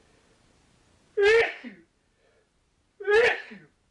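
A man sneezes twice, loudly, about two seconds apart.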